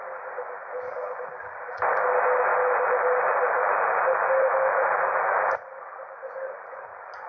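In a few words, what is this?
radio receiver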